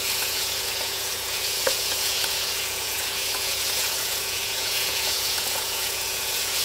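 Minced meat sizzling faintly as it fries in a small aluminium pan, with light scrapes and taps of a plastic spatula stirring it. A faint steady hum runs underneath.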